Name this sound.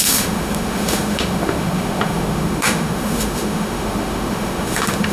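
pouring liquid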